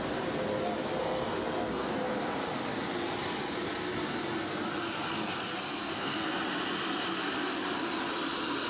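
Aircraft engines running, a loud steady noise with a faint high whine over it.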